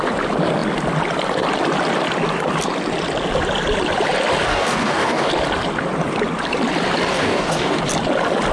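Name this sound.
waves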